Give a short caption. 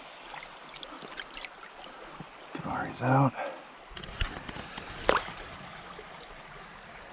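Shallow creek running steadily, with scattered splashes and sloshes as a brook trout is brought into a hand landing net and handled in the water.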